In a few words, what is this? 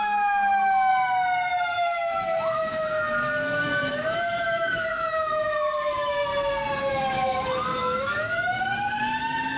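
siren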